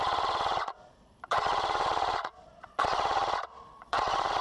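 Airsoft rifle firing on full auto, close and loud: four quick bursts of rapid shots, each about a second or less, with short pauses between them.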